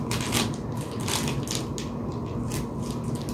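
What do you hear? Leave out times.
Intermittent crackling and crunching of Takis rolled tortilla chips and their crinkly chip bag as the chips are taken out and pushed into cream-cheese-stuffed peppers, with two louder bursts of crunching.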